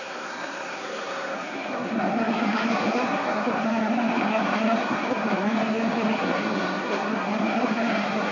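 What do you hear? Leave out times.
Alstom Citadis tram passing close by.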